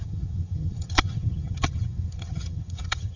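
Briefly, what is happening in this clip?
Kitchen knife chopping onion on a plate: irregular sharp clicks as the blade strikes the plate, over a steady low rumble.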